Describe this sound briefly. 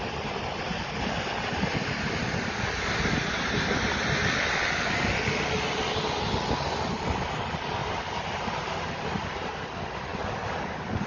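Steady rush of street traffic and vehicle noise heard from a moving vehicle.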